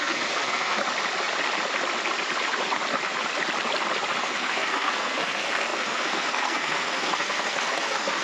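Shallow creek rushing steadily over and through a jam of branches and logs, a constant splashing rush of water.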